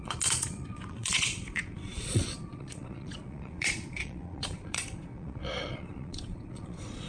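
Close-miked eating of a seafood boil: chewing, with a dozen or so sharp clicks and cracks scattered through, the loudest about one and three and a half seconds in.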